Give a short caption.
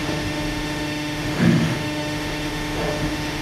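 Steady low electrical mains hum.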